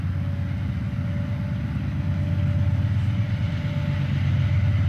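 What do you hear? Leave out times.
Approaching freight train led by a Canadian National diesel locomotive, heard from a distance: a low rumble that slowly grows louder, with a faint steady hum above it.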